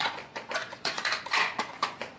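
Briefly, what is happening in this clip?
A Maxell UR 60 cassette and its clear plastic case being handled: irregular plastic clicks, clatters and short rustles.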